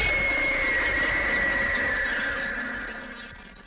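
A sustained sound that starts abruptly, with a high held tone sinking slightly in pitch over a hiss, fading out over about four seconds.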